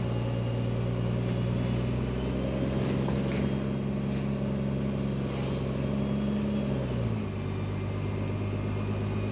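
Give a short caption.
Diesel engine and road noise of a MAZ-203 city bus heard from the passenger cabin.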